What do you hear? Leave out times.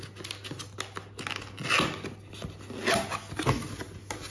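A cardboard retail box being handled and opened on a wooden table.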